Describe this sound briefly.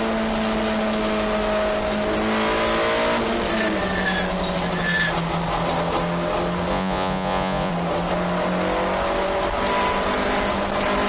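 Honda S2000 race car's four-cylinder engine heard from inside the cabin on track, its pitch climbing under full throttle and dropping abruptly several times at braking and gear changes.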